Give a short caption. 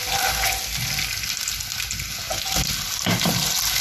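Breaded chicken breast fillets sizzling in hot oil in a nonstick frying pan.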